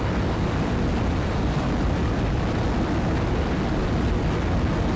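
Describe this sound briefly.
Loud, steady, heavily distorted noise, heaviest in the bass, with no pitch, rhythm or breaks in it.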